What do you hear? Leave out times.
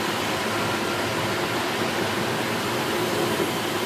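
1878 Goddard & Massey steam beam engine running.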